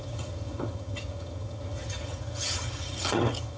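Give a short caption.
A low steady hum.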